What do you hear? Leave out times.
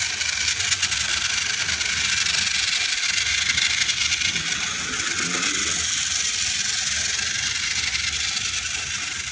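Motorized Thomas toy trains running on plastic track.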